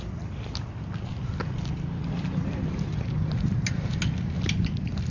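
Low, flickering rumble of wind on the phone's microphone, growing a little louder towards the end, with a few faint scattered clicks.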